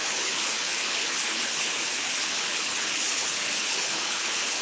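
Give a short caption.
Slitting machine running, its rotary knife shaft cutting material into narrow 1.7 mm strips: a steady, even hiss-like machine noise.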